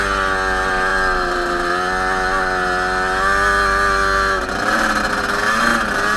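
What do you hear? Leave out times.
Sport quad ATV engine revving up and down repeatedly as the throttle is opened and closed, with a few brief clatters.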